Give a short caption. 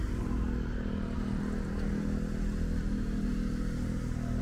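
Steady low rumble of engines and traffic.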